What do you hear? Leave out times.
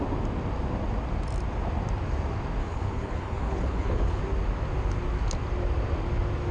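Steady rumble of distant road traffic.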